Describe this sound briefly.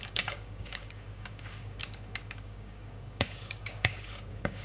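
Carrot cake batter being poured and scraped from a mixing bowl into a parchment-lined baking tin: scattered light clicks, taps and scrapes against the bowl, over a steady low hum.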